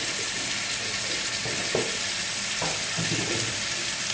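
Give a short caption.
Chicken pieces sizzling in a wok, with a few short scrapes and knocks of the spatula against the pan.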